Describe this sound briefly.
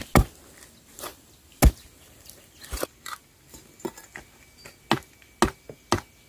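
Wood being chopped with a blade.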